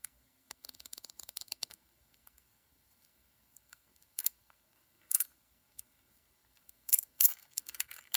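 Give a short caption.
Gold-tone metal chains and bracelets jangling and clinking as they are sorted by hand in a jewelry box.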